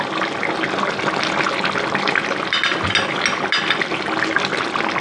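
Chicken curry gravy bubbling in a pan on high flame: a steady hiss, with a run of sharp pops and crackles a little under two and a half seconds in.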